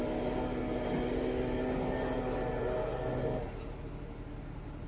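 Boom truck's engine running steadily, then dropping to a lower, quieter hum about two-thirds of the way through.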